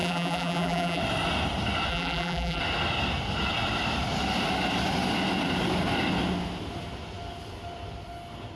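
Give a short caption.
Japanese level-crossing warning bell ringing steadily.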